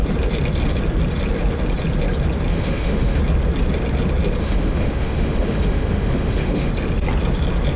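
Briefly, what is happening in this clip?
A small homemade brushed series DC motor turns slowly under a heavy load of hanging screws, at about 50 RPM and near stalling, with faint irregular ticking from its brushes and commutator over a low hum.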